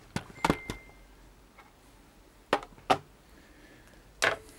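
Handling noise from a handheld camera being moved and repositioned: a few sharp clicks and knocks, in clusters about half a second in, around three seconds in and once more near the end, with a brief high beep about a second in.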